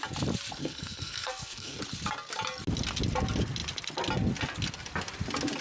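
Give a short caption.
Wind sculpture of hanging recycled cans and tubes knocking and rattling against each other in the wind, with irregular clicks and brief metallic clinks that ring for a moment.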